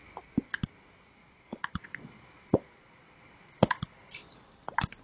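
A tobacco pipe being lit and puffed on: a scattering of small lip pops and clicks at the pipe stem as the smoker draws the flame into the bowl.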